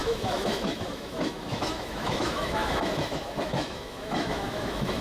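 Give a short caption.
Train running along the line, heard from on board: a steady rumble with repeated sharp wheel clacks over the rail joints at uneven intervals.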